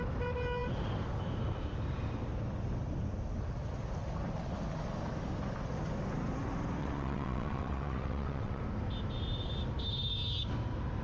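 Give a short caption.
Ride-along sound of a Yamaha R15M motorcycle: steady engine and wind rumble.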